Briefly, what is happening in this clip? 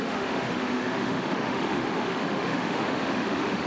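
Freight train of open-top gondola wagons passing close by: a steady, loud noise of wagon wheels running on the rails.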